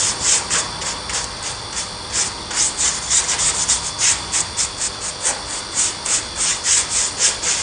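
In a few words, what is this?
paintbrush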